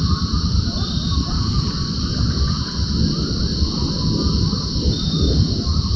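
A pack of coyotes howling and yipping together, many rising and falling wails overlapping, over a steady chorus of night insects. Wind rumbles on the microphone underneath.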